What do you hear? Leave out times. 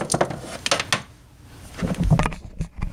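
Handling noise: scattered clicks, taps and low knocks of plastic toy figures and the camera being moved by hand.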